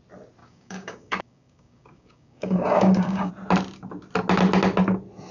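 Hard ABS plastic shell of a toy gel blaster being handled and worked apart: a few light clicks about a second in, then scuffing, then a quick run of sharp plastic clicks and rattles.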